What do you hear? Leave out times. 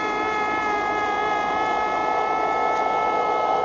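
Electric motor of a G-scale model rotary snow blower, pushed by a model diesel railcar, whining steadily at one pitch as it blows snow off the track. It gets louder as it approaches.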